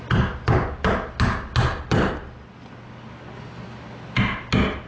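Claw hammer tapping on small wooden toy car parts: six quick strikes, about three a second, then two more a couple of seconds later.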